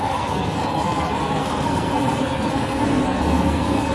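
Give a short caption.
Subway train running, heard from inside the carriage: a steady low rumble of wheels and track noise.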